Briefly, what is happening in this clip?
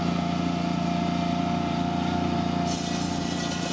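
Toro Dingo TX525 compact tracked loader running steadily under load, with a constant whine over the engine hum, as its Harley power rake churns through loose gravel.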